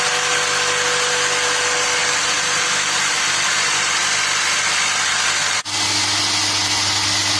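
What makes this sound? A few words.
jigsaw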